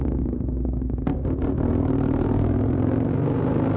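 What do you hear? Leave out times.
Motorcycle engine running hard while riding, its pitch climbing as it accelerates and dropping back several times as the throttle is shut off or a gear is changed.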